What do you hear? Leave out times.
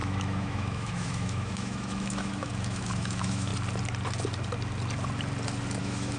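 Rhodesian Ridgebacks picking gooseberries off a thorny bush and chewing them, with many small wet crunching clicks and leaves rustling. A low steady hum runs underneath.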